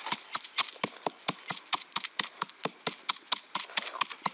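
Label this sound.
knife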